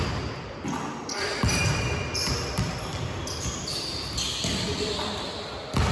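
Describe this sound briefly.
Basketballs bouncing on a hardwood gym floor during shooting practice: irregular thuds that echo in a large hall, mixed with players' voices.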